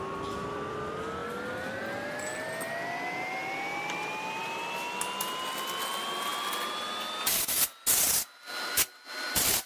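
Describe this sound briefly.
Metal lathe machine sounds.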